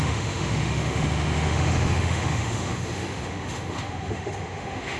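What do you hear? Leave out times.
Caterpillar C13 diesel engine and ZF automatic transmission of a NABI 40-foot transit bus, heard from inside the cabin at the rear.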